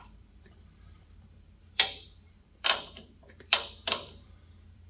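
Sharp clicks of hand tools on front-end suspension parts: four distinct clicks within about two seconds, unevenly spaced, over a faint steady low hum.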